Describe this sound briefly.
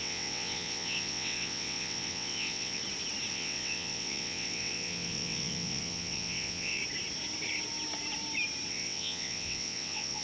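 Outdoor ambience: insects holding two steady high-pitched tones, with frequent short bird chirps and calls over them.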